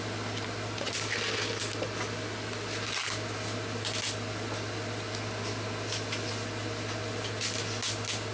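A small turtle's claws scrabbling and tapping on the side of a plastic tub in shallow water: short irregular scratches and clicks, the loudest about three seconds in and a cluster near the end, over a steady low hum.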